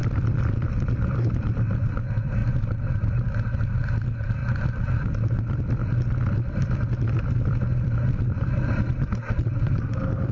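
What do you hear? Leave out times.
Mountain bike riding over dirt forest trail, heard through a GoPro Hero3 Black's housing.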